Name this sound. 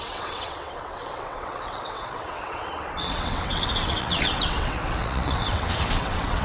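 bird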